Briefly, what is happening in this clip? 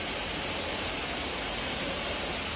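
Steady, even machinery noise in a large factory hall, with a constant low hum underneath and no distinct knocks or changes.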